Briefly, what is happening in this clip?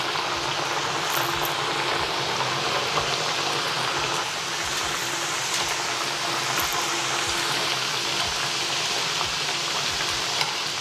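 Thattai vadas (flat rice-flour fritters with chana dal and peanuts) deep-frying in hot oil in a stainless steel pan: a steady, dense sizzle with many small pops, starting as the first vada is slid into the oil.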